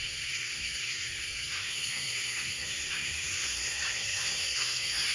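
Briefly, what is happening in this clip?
ESU LokSound sound decoder in a model 140 C steam locomotive, playing a steady steam hiss as the engine starts off.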